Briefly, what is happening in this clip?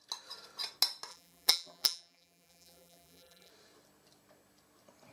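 Metal teaspoon clinking against a china bowl and a glass dessert dish as prawns in sauce are spooned out.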